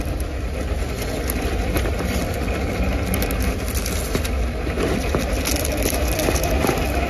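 Scale RC rock crawler, driven by a Hobbywing Fusion SE 1800kv motor, creeping over rock. Its tyres and chassis make scattered small clicks and crunches on stone and loose gravel over a faint motor whine.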